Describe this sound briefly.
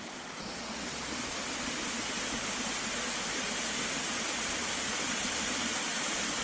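Small waterfall cascading over rocks into a pool.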